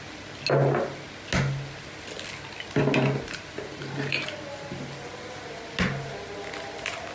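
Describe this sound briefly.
Eggs being cracked against the rim of a ceramic bowl, with the shells dropped into a small dish.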